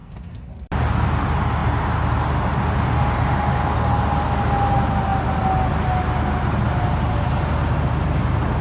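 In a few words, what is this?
traffic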